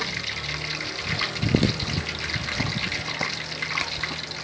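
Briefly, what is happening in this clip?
Pork belly slab deep-frying in very hot oil in an aluminium wok.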